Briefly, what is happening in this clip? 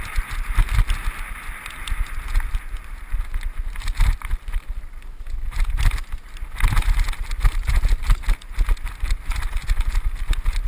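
Mountain bike riding down a grassy dirt trail: tyres rolling over rough ground with the bike rattling and clicking over bumps, and wind rumbling on the microphone.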